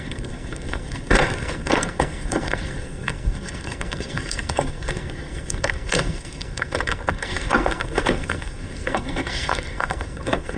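Hard plastic clicks and knocks of a radio mounting tray being handled and fitted into a Harley-Davidson fairing, a string of sharp taps at irregular intervals.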